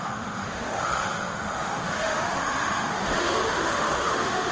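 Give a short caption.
Military jet aircraft flying overhead at low altitude.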